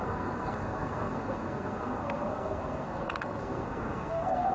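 Steady outdoor background hum, mostly traffic from the riverside road, with three quick sharp clicks a little past the middle and a faint drawn-out tone near the end.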